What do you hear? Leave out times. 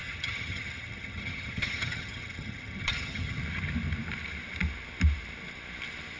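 Inline hockey play around the goal, heard from a camera on the net: scattered low thumps and a few sharp clicks over a steady rink hiss.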